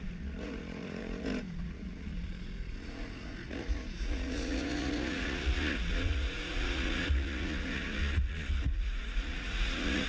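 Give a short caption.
Motocross bike engine heard from a helmet-mounted camera, revving up and dropping back again and again through the gears, with wind rushing over the microphone. A few sharp thumps stand out above the engine.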